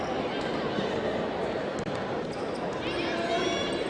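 A basketball being dribbled on a hardwood court over steady arena crowd noise, with a few high squeaks near the end.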